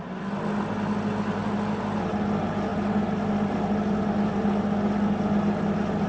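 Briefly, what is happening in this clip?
A Hobart MIG welder switched on with a click of its rocker switch, its cooling fan spinning up with a rising hum and settling into a steady hum with airy hiss.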